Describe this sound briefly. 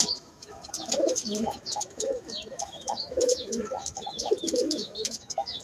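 Pigeons cooing, with about five brief bursts of wing flapping as birds take off or land. Short high bird chirps run throughout.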